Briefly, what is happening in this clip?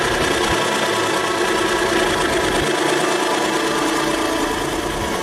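Hydraulic press's pump and motor running with a steady mechanical hum made of several held tones.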